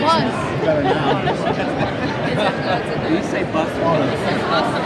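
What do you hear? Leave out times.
Crowd chatter in a gymnasium.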